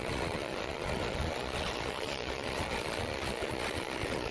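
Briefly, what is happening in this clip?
Ocean surf washing in along the shore, with wind buffeting the microphone in a heavy, uneven low rumble.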